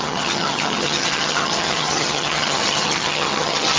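Kitchen tap water running steadily into a stainless steel sink while a plate is rinsed under it by hand.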